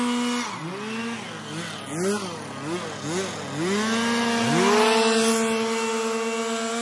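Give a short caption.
Gas backpack leaf blower running steadily at high throttle.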